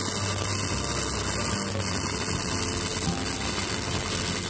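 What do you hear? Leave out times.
Gasless flux-cored MIG welding arc from a Weldcom V2000 welder set to maximum current, burning steadily on thick steel.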